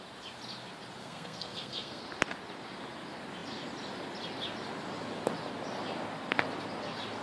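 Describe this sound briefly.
Birds chirping in short, high calls scattered throughout, over a steady outdoor background hiss.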